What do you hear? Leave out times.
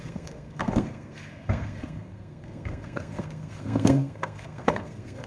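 Cardboard box and packaging being handled during unpacking: scattered knocks, clicks and rustles as items are moved about.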